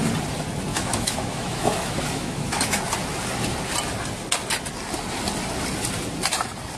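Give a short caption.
Steady low machine rumble of a mobile concrete mixer pump running while it feeds concrete through the delivery hose. Irregular sharp clicks and scrapes of shovels working the wet concrete over steel rebar sound over it.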